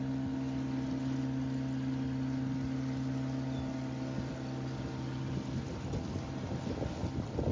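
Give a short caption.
Motorized wooden canoe's engine running at a steady pitch as the boat moves across the water.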